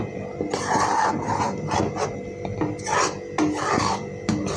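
Metal spoon scraping around the bottom and sides of a metal pan while stirring thick milk as it reduces, in a run of short rasping strokes with light clicks of spoon on metal.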